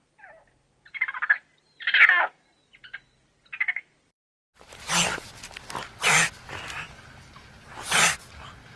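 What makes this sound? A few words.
animal calls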